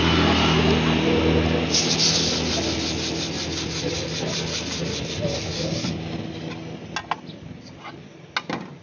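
A passing vehicle's engine hum fades out first. Then, for about four seconds, there is a fast rattling rasp of colored sugar sprinkles being shaken from a plastic cup over the cakes in the mold, cutting off suddenly. Near the end a metal pick clicks sharply on the metal cake mold a few times.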